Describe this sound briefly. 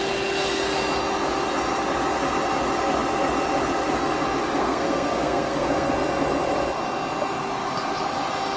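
Canister vacuum cleaner running as dust extraction for a homemade scroll saw, a steady whine with several constant tones.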